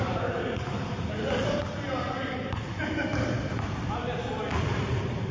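A basketball bouncing on a gym floor, with sharp bounces about once a second amid players' voices, echoing in a large indoor hall.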